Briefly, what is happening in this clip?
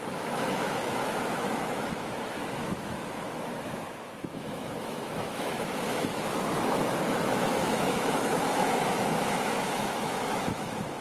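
Sea surf breaking and washing up the beach, mixed with wind buffeting the microphone.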